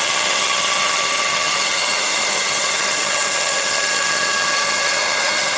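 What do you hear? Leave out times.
Electric hydraulic log splitter running under load.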